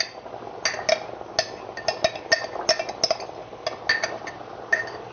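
A spoon scooping salsa out of a glass jar, clinking against the glass again and again at roughly two sharp, ringing clinks a second.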